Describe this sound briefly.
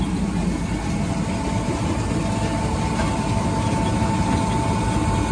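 Tractor diesel engine running, heard inside the loader tractor's cab as a heavy low rumble, with a few sharp knocks of stone.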